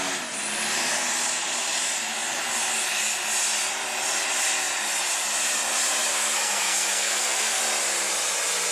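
Turbocharged diesel engine of a Light Pro Stock pulling tractor running flat out under heavy load as it drags a weight-transfer sled, a loud, steady, unbroken engine sound.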